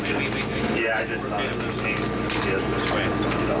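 Indistinct voices over the steady hum of the space station's cabin ventilation and equipment.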